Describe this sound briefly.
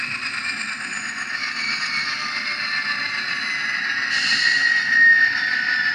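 Atlas N scale GP30's factory LokSound sound decoder playing its dynamic brake sound through the locomotive's tiny speaker.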